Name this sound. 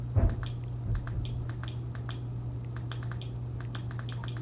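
remote control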